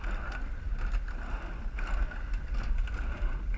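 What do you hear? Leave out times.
Racing coxed eight under way: oars knocking in their oarlocks and sliding seats rolling with each stroke, heard as repeated clicks and clunks over the steady rush of water along the hull.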